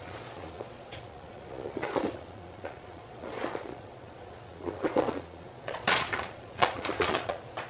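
Paper bag crinkling and rustling in a few short bursts as a cat moves around inside it, the loudest cluster about five and a half to seven seconds in.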